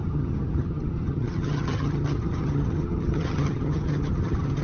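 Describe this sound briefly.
Airbus A320 cabin noise over the wing during landing: steady engine hum with a whine on short final.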